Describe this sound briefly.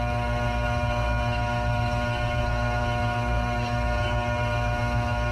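Steady electrical buzz like mains hum.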